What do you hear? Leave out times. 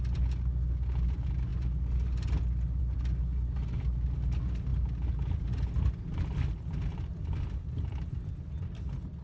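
Pickup truck driving over rough field ground, heard from inside the cab: a steady low rumble of engine and tyres.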